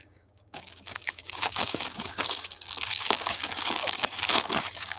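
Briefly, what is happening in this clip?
A trading-card pack's plastic wrapper being torn open and crinkled by gloved hands.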